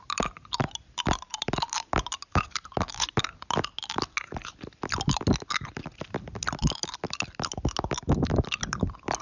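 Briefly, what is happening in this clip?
Rapid, irregular crunching and clicking sounds, close to the microphone and with no steady rhythm.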